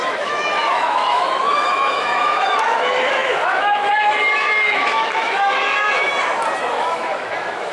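Many overlapping voices of a stadium crowd chattering and calling out, none of it clear speech.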